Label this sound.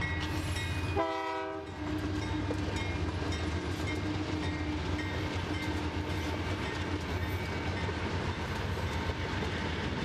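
freight train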